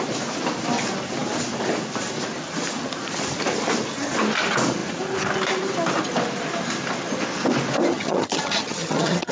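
Scattered knocks and clicks from people handling things and moving about, with faint murmured voices.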